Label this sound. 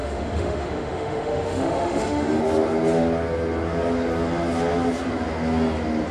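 background noise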